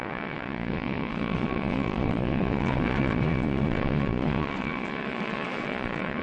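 Antonov An-124's four turbofan engines running as the freighter moves along the runway: a steady jet rumble with a thin high whine. It swells louder between about one and a half and four and a half seconds in, then eases back.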